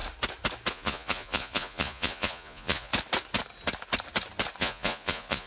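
Colt M4 carbine fired in a rapid, evenly spaced string of shots, about five a second, with no break: semi-automatic fire as fast as the trigger can be pulled, emptying a magazine.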